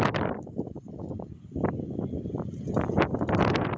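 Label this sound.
wind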